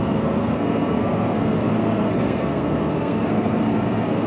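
John Deere 4755 tractor's six-cylinder turbo diesel running steadily under load while pulling a sprayer, heard close from outside the cab with a steady rushing noise over the engine note.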